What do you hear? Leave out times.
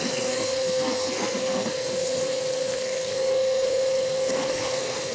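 Canister vacuum cleaner running at a steady hum with a hiss of suction.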